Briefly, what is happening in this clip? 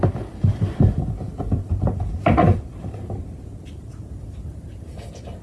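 Handling noise.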